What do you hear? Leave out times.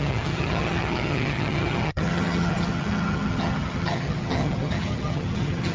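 Steady low rumble of road traffic from passing vehicles.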